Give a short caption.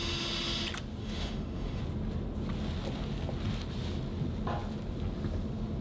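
Surgical power wire driver spinning steadily as it drives a guide wire into the tibia.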